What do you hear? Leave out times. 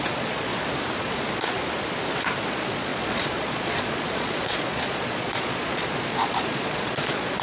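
Tissue-foil origami paper crinkling and crackling in the hands as it is folded and creased: irregular sharp little clicks over a faint hiss.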